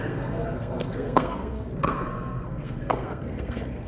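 Pickleball rally: the plastic ball popping off paddles and the court, about five sharp pops a second or so apart, the loudest about one and a half seconds in.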